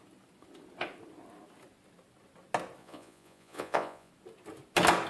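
Plastic retention clips of a desktop motherboard's RAM slot clicking as they are pushed down at both ends, a few light separate clicks, then a louder snap a little after four and a half seconds in as the clips release and the memory stick pops up out of the slot.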